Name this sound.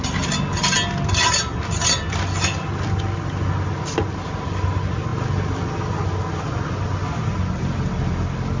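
shovel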